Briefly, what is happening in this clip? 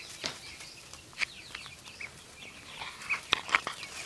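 Young Giriraja chicks cheeping with many short, falling peeps. Sharp taps come in now and then.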